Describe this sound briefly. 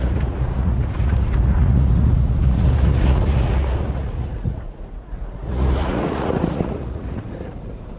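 Skis scraping and swooshing across packed snow through turns.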